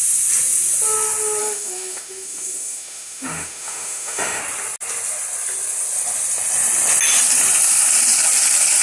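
Sliced mushrooms sizzling in butter and olive oil in a cast-iron skillet while cream is added, with a single utensil knock about three and a half seconds in. The sizzling grows louder over the last couple of seconds as the cream is stirred in with a spatula.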